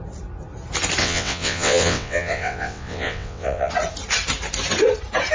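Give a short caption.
Paper towel crinkling and scraping against a tiled floor as a cat steps about with it stuck to its paws, in quick irregular rustles and clicks.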